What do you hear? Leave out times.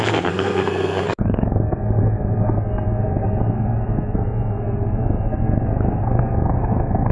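Kawasaki Z1000 inline-four motorcycle engine running.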